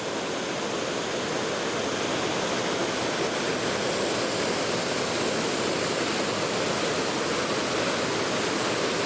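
Steady rush of river water pouring over a small rock cascade below a waterfall.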